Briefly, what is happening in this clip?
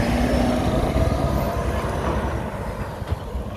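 Semi-trailer lorry driving past on the road.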